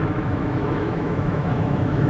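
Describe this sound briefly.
Fighter jet passing at an air show.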